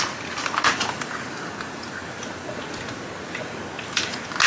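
A few sharp plastic clicks from a small compartment box of rubber scissor bumpers being opened and handled, with a louder click near the end.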